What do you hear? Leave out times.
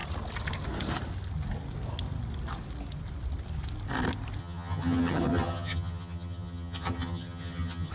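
Water buffalo in a mud wallow grunting, with wet mud sloshing and splashing as it moves.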